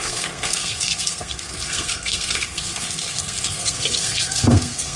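Water from a garden hose running and splashing over a motorcycle drive chain and rear sprocket, rinsing off the diesel used to clean the chain. A single short thump sounds near the end.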